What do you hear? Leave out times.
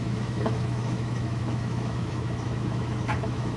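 1966 Philco Flex-A-Wash hula-action washing machine running its wash cycle: a steady motor hum with water and towels sloshing in the tub, and a few faint clicks now and then.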